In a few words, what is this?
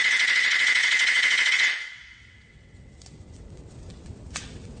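footsteps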